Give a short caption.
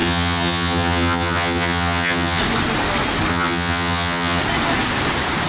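Water trickling and splashing as a bamboo ladle is poured over hands at a shrine purification basin, with people talking in the background.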